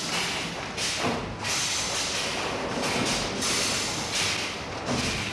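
Factory assembly-hall noise: a steady, hissing din of machinery on a truck-cab assembly line, swelling and dipping every second or so.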